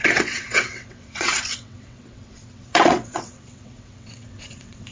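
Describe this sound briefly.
Small cardboard mascara box being torn open and its packaging crinkled by hand.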